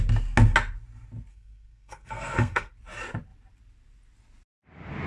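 Metal body of a vintage hair drier scraping and knocking on a stone countertop as it is slid and set down, in two short bouts. Near the end a rising whoosh swells in.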